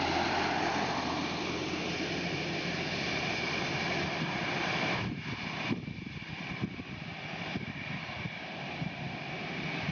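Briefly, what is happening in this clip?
Airbus A330neo's Rolls-Royce Trent 7000 jet engines running at taxi power.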